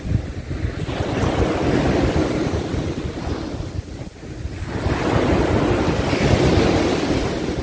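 Small sea waves breaking and washing up a sandy shore, rising in two surges with a lull about halfway through, over wind rumbling on the microphone.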